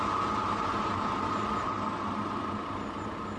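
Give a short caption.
Minibus interior on the move: steady engine and road noise with a sustained whine, heard from inside the cabin.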